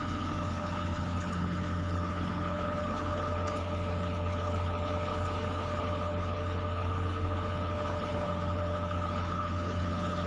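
Fishing boat's engine running steadily: a constant low drone with steady higher whining tones over it.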